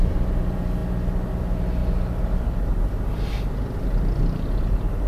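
Cabin noise of a Toyota Innova Reborn diesel driving at road speed: steady low engine and tyre rumble, with an even engine hum that fades about two seconds in. A brief whoosh comes about a second later.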